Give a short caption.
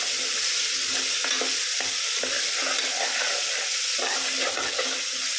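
Onions, green peas and green chillies sizzling in oil in an aluminium pressure cooker as a spoon stirs them.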